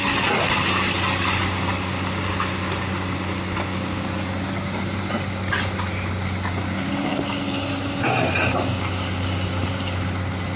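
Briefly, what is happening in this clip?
Komatsu hydraulic excavator's diesel engine running steadily as it digs, with about five sharp clanks from the bucket and boom spread through.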